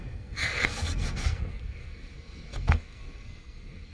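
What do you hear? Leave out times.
Small waves breaking and washing up onto a sandy shore, with wind buffeting the microphone as a steady low rumble.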